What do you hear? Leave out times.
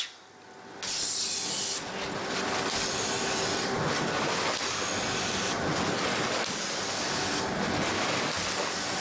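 Pulses of compressed air from a Pulsair probe bursting up through fermenting red grape must and its cap, churning and splashing.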